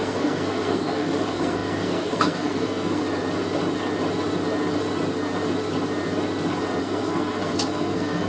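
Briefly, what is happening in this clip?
Hoover A3060 front-loading washing machine on its spin cycle with a load of bedding, the drum turning at a steady speed with an even motor hum.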